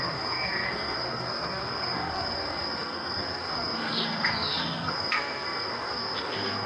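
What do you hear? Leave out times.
Outdoor nature ambience: a steady high insect drone over a constant hiss, with scattered short bird chirps.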